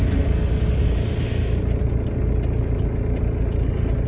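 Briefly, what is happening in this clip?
Low steady rumble of a car idling, heard from inside the cabin, with traffic passing close outside.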